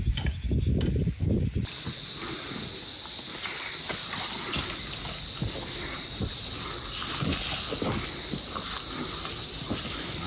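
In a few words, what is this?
insects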